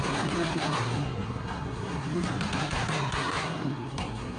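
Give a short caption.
Car engine running with a rapid, irregular crackle of sharp exhaust pops.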